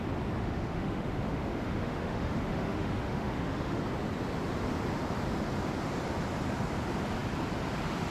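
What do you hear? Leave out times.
Ocean surf washing onto a sandy beach, with wind rumbling on the microphone.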